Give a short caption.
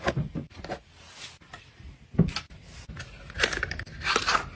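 Close-up handling of makeup and skincare packaging: an irregular series of sharp clicks and taps with stretches of rustling, from a plastic compact case, a cabinet door and cardboard product boxes being moved and set down.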